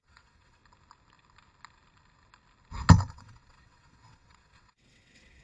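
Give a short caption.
Underwater ambience with a faint steady hiss and scattered small clicks and knocks.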